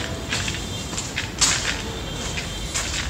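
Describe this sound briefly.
Footsteps on stone paths and steps, heard as scattered light clicks and scuffs.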